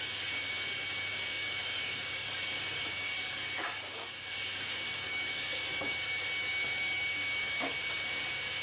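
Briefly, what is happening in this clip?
Table saw running steadily with a constant high whine, cutting into a plywood piece pushed through on a crosscut sled to nibble out a notch.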